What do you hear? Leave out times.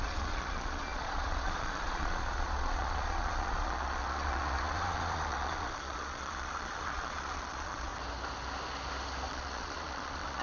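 Street traffic with a bus and cars running.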